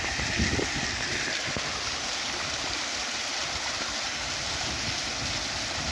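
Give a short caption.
Water leaking through closed wooden canal lock gates, spouting and splashing into the lock chamber below in a steady rush.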